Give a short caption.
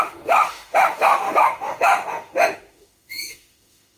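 Pug puppies barking during rough play.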